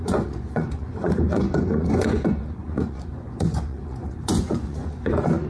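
Snowmobile exhaust muffler being worked into the engine bay by hand: a string of irregular knocks, clunks and short scrapes as it is lifted onto its peg on the chassis cross member and pushed into the rubber belly pan.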